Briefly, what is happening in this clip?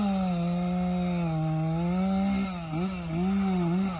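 Chainsaw cutting through a fallen pine trunk.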